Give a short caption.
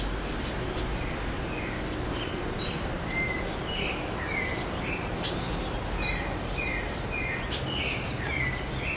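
Birds chirping in a dawn chorus: a dense, continuous run of short, high-pitched chirps and calls.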